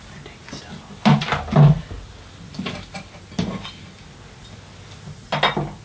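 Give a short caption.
Scattered sharp knocks and clatters.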